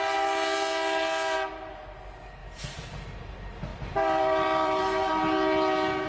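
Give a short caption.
BNSF freight locomotive's air horn sounding two long blasts.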